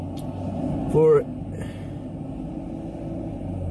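Steady low rumble inside a car cabin, the sound of a car engine idling, with a short vocal 'uh' from a man about a second in and a couple of faint clicks.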